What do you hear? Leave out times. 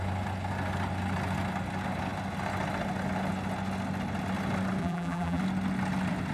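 Kubota DC70 rice combine harvester's diesel engine running steadily with a low drone while the machine cuts and threshes rice.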